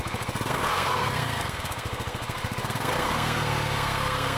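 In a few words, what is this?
motorcycle engine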